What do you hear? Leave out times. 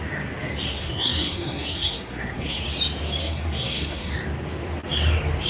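Small birds chirping repeatedly in the background, short high calls scattered throughout, over a faint low rumble.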